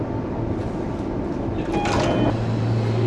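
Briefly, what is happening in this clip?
A JR Kyushu 305 series electric train standing at the platform, with a steady electrical hum.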